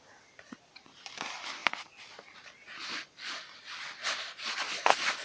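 Phone handling noise: irregular rubbing and rustling against the phone, with a few sharp clicks, starting about half a second in and growing a little louder toward the end.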